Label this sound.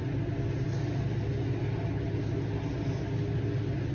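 elevator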